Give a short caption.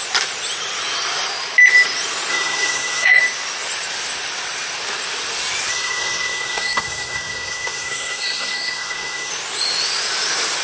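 Electric 1/10-scale radio-controlled touring cars lapping a track, their motors giving a high whine that rises and falls as they accelerate and brake.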